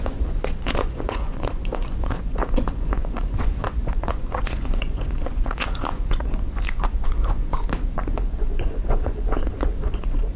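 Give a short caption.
A person chewing and crunching a bitten green-crusted food with a purple filling: a steady run of irregular crisp crackles and clicks.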